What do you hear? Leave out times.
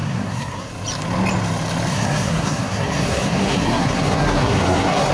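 SsangYong Musso SUV's engine running at low revs as it crawls down a steep off-road track, its pitch stepping up and down.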